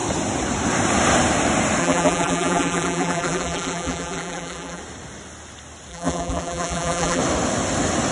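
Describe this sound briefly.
Ocean surf breaking and washing up a sandy beach.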